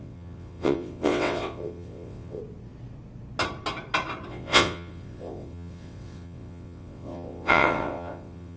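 Bowls and dishes clattering and clinking as someone rummages through a lower kitchen cabinet for a bowl: a string of separate sharp knocks, then a louder clatter near the end as a glass mixing bowl is lifted out.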